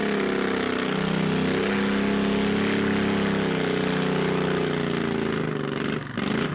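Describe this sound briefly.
A modified pulling garden tractor's engine running hard under load as it drags the weight-transfer sled, growing louder as it comes closer.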